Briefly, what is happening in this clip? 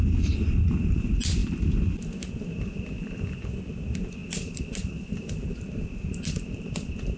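Wood campfire in a stone fire ring crackling, with sharp pops from the burning wood scattered throughout over a low rumble of flame.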